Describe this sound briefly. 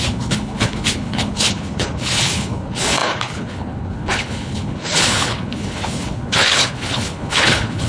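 Sheepskin UGG boots stepping and shuffling on loose magazine pages over a concrete floor: a fast, continuous run of paper crackling and scraping, with a few louder steps.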